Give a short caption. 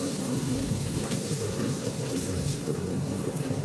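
Duck meat and sliced lemongrass sizzling in a frying pan as they are stir-fried over high heat, a steady frying hiss.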